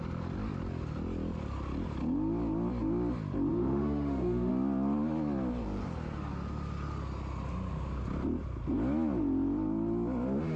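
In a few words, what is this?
dirt bike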